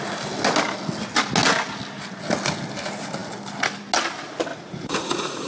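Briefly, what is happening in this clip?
Skateboard wheels rolling on concrete, broken by many sharp clacks of the board popping and landing.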